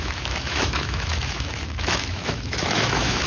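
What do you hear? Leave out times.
Plastic packaging crinkling as a clothing order is unwrapped.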